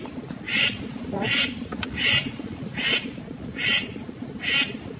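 A duck quacking repeatedly: about seven short, evenly spaced calls, one roughly every second, over a steady low background noise.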